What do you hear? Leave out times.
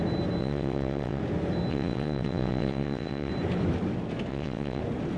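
Peterbilt 362 cabover's Caterpillar 3406B diesel engine running at highway speed, heard from inside the cab over road and wind noise.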